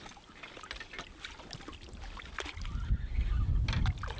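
Scattered short splashes and sharp clicks as a hooked pike is played close in to the bank on a rod and fixed-spool reel. A low wind rumble on the microphone builds from about two and a half seconds in.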